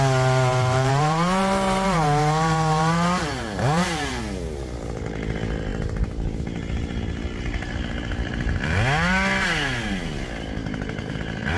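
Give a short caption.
Small two-stroke chainsaw cutting tree limbs.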